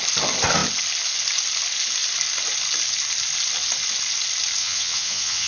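Fish pieces sizzling steadily in hot oil in a steel karahi, being lightly fried. A metal slotted spatula scrapes and knocks against the pan about half a second in.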